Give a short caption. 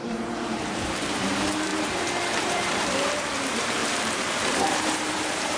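A hailstorm with heavy rain pelting a wooden deck, a metal barbecue grill and a pool.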